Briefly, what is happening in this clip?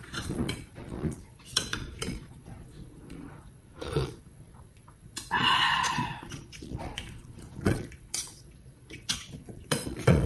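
Knife and fork cutting food on a plate: repeated short clicks and scrapes of cutlery against the plate, with small pauses between strokes.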